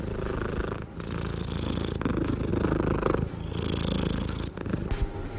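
Domestic cat purring very close to the microphone, swelling and easing with each breath about once a second.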